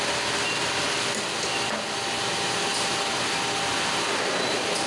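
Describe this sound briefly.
Steady mechanical whir and hum of an industrial laundry's machinery and ventilation, changing in character several times.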